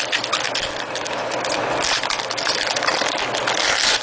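Foil trading-card pack wrapper crinkling and crackling as it is handled and torn open, with a louder rustle about two seconds in and again near the end.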